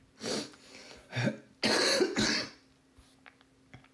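A person coughing: a run of four coughs, a lighter one about half a second in, then harder ones, the loudest two about halfway through.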